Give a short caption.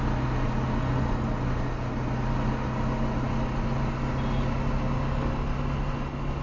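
Bajaj Dominar 400's single-cylinder engine running at a steady highway cruise, its drone holding one pitch, with wind rushing over the bike-mounted microphone.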